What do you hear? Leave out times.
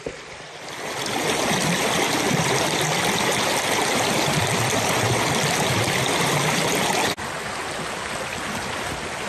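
Small, shallow woodland stream running over rocks.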